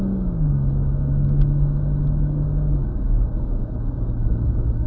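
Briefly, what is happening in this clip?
BMW M240i's turbocharged inline-six heard from inside the cabin while driving the course.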